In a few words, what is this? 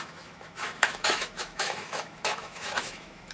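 scissors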